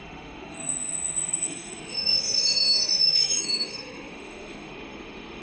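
Articulated city bus passing close by, its engine running under a steady rumble. Its brakes squeal in several high, steady tones from about half a second in until past the middle, with a brief click partway through.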